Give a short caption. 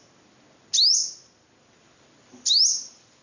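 Male sunbird calling.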